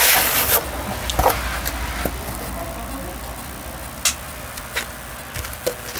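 Paper rustling as a rolled paper poster is handled: a rustle lasting under a second at the start, then a few light clicks and taps.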